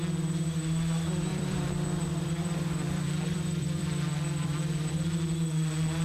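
XAircraft Super X quadcopter's electric motors and propellers buzzing steadily in flight, heard from the camera on board, wavering slightly in pitch, with a thin steady high whine above.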